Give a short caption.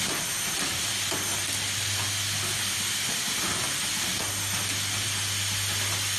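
Industrial circular-saw cutting machine running: a steady low motor hum under a constant hiss, with scattered short clicks and knocks. The hum drops out briefly a few times.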